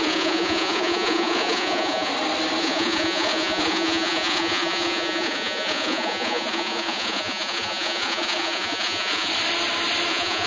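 A pack of Legend race cars running at speed, several high-revving motorcycle engines overlapping, their pitches sliding up and down as the cars pass.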